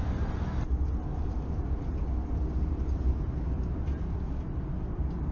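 Steady road traffic on a busy bridge, a low rumble under a light hiss; the brighter hiss drops away about half a second in.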